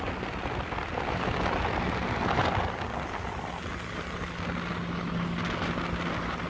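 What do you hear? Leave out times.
Cars driving on the road with engine drone, tyre and road noise, and wind on the microphone; the drone holds steady notes that step up and down, with swells as the car passes.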